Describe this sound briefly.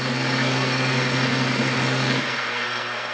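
A couple of clicks.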